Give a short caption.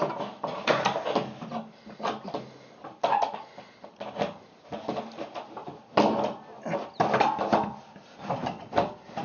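Bullnose-curved corrugated iron sheet handled and shifted into place on a verandah frame.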